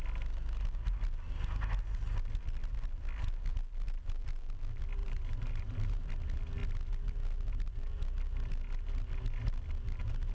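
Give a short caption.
Bobcat T300 compact track loader's diesel engine running steadily under load.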